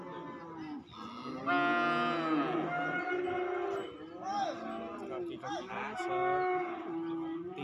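Cattle mooing: a run of several drawn-out moos, some overlapping, the loudest beginning about one and a half seconds in.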